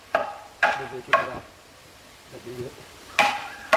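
Hammer driving nails into a wooden post and plank: three sharp, ringing blows about half a second apart, a pause, then two more blows near the end.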